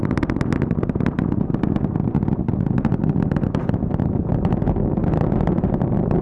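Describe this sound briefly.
Space Launch System rocket in ascent, its two solid rocket boosters and four RS-25 core-stage engines firing: a steady, loud, crackling rumble.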